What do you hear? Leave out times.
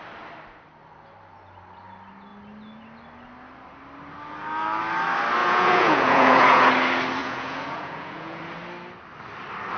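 Porsche 981 Boxster S flat-six engines accelerating hard along a race track and passing at speed, several times. The engine note climbs as each car approaches and drops in pitch as it goes by.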